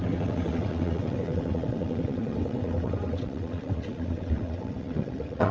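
Washing machine running with a steady mechanical hum, and a single sharp knock near the end.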